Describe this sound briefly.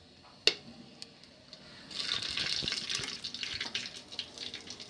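Water poured into hot oil and whole spices in a pressure cooker: a few short knocks.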